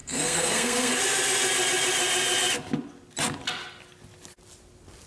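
Cordless drill running for about two and a half seconds, driving a screw into the plywood side of a tray, its pitch stepping up partway through. A few light knocks follow.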